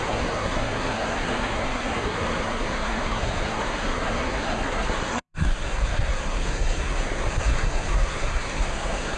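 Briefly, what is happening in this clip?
Ocean surf breaking on a flat sandy beach, a steady even wash of noise.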